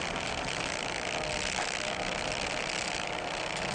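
Interior of a Fiat Cinquecento rally car at speed: the engine running hard under load together with road and tyre noise filling the cabin, loud and steady.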